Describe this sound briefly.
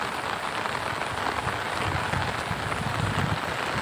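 Steady monsoon rain falling on leaves, ground and open pond water, a dense even patter.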